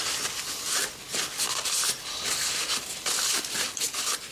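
Irregular rustling, rubbing and clicking as hands handle small parts and material at close range.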